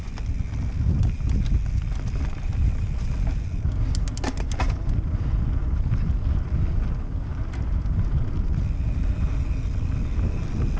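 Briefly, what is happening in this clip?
Mountain bike ridden over a dirt singletrack: wind rumble on the microphone and tyre noise on dirt.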